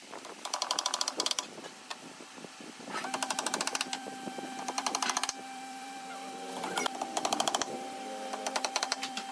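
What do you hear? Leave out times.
Claw hammer tapping small nails through a thin sheet into a wooden slab, in quick runs of light taps separated by short pauses.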